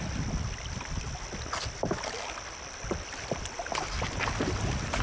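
Small fishing boat on the water: a low rumble of wind and water with scattered light knocks and clicks, the sharpest about two seconds in, over a steady faint high whine.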